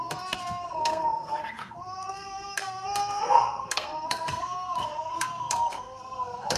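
A teething, unwell baby crying in the background in long, wavering wails. Repeated sharp clicks of a spoon against a bowl from stirring run through it.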